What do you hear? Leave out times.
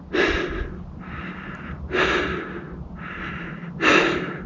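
A person breathing hard close to the microphone, winded from a steep climb.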